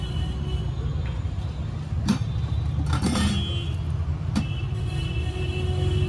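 Steady low rumble of street traffic, with a few sharp knocks of utensils at a street food stall, about two seconds in and again about four and a half seconds in, and a short clatter between them.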